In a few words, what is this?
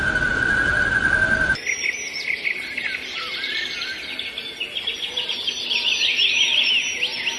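birds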